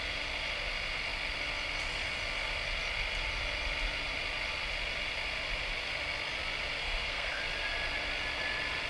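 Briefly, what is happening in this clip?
Steady hiss and whine of a distant Airbus A320-232's IAE V2500 jet engines at low power, with the aircraft still short of its takeoff roll.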